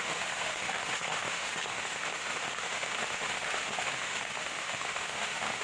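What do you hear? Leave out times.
Heavy rain falling steadily, a dense, even hiss of many drops.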